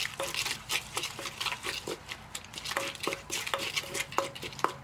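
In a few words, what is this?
mortar and pestle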